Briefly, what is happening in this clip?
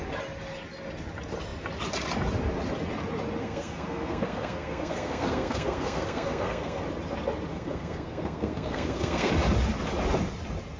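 Demolition of a concrete building: a demolition excavator's grapple tearing at the structure, making continuous grinding and scraping.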